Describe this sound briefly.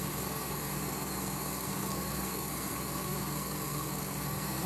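Engine of a borewell rig's air compressor running steadily at about 1,180 rpm.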